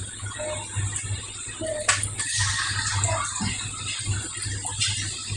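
Chicken tikka skewers deep-frying in hot oil in a pan: a faint, steady sizzle with a few small crackles.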